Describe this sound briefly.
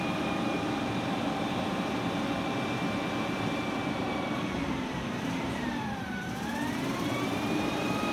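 The 318 V8 gasoline engine of a 1972 LOED 552 forklift running at raised revs, working the hydraulics as the telescoping mast is tilted forward and lowered.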